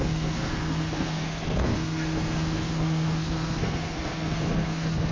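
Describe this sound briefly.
Passenger boat's engine running at a steady pitch with a constant low hum, under a rush of wind and water noise.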